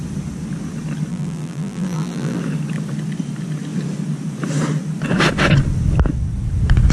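Handling noises from unhooking a small grouper in a kayak: a low steady rumble, then from about four and a half seconds in scattered clicks, scrapes and knocks of the hook, jig and fish against hands and the hull, with one sharp knock and a quick cluster of clicks near the end.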